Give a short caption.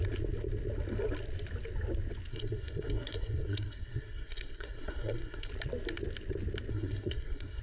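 Underwater ambience recorded with the camera submerged on a shallow coral reef: a steady muffled low rumble of water moving around the camera, with scattered crackling clicks throughout.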